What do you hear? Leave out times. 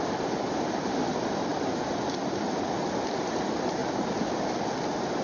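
Water rushing steadily over a small waterfall and churning into white foam below, a dense even splashing.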